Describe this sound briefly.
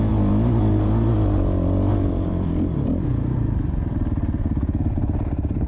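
Dirt bike engine running hard with rising and falling revs while riding.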